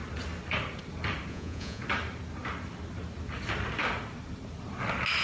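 Catit Fireball light-up ball rolling and rattling through the plastic Catit Senses 2.0 Play Circuit track as a cat bats at it: a string of short plastic clatters about every half second, the loudest about four and a half seconds in.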